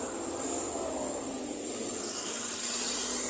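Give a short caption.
Street traffic: vehicles passing.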